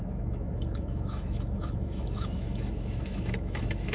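A man chewing soft, soggy French fries with his mouth, giving small scattered clicks and smacks that come thicker near the end, over a steady low hum.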